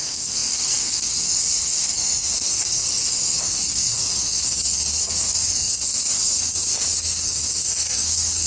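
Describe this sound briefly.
Steady, high-pitched chorus of insects singing without a break.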